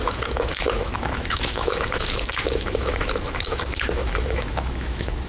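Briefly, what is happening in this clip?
Eating by hand: fingers squishing rice and curry.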